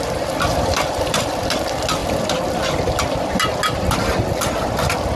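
Metal spatulas clinking and scraping against a large flat iron frying pan as eggs are chopped and turned, in irregular sharp taps, about a dozen of them, over a steady background hiss.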